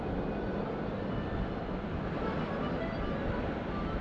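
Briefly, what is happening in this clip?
Steady city street ambience: a continuous rumble of traffic and trains, with voices of passersby now and then.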